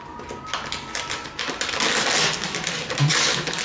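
Plastic wrapper of a Marabou chocolate bar crinkling and crackling as it is handled in both hands, loudest in the second half.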